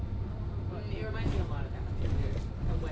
neoscenes: bus ride into Manhattan
NJ, USA, 9 December 2007